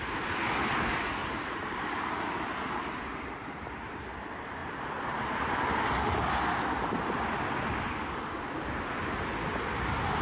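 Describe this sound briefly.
Road traffic: cars passing one after another, each swelling and fading.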